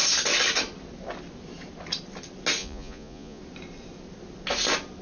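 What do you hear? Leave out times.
Ramen noodles slurped up in about five short bursts.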